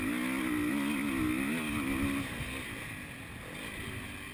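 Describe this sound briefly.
Motocross dirt bike engine heard from on the bike as it is ridden around a dirt track, its pitch repeatedly rising as the throttle opens and falling as it closes.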